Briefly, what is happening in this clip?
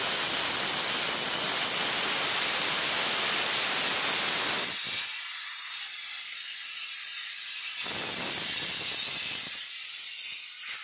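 Compressed air hissing from a blow gun as an engine air filter element is blown clean.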